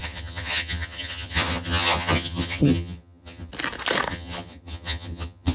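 Foil wrapper of a trading-card pack being torn open and crinkled in the hands, an irregular crackling with a soft bump about three seconds in and a brief pause after it.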